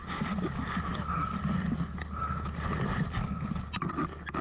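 Cloth rubbing and rustling over a chest-mounted camera's microphone as the wearer moves, a steady muffled rumble, with a couple of sharp clicks near the end.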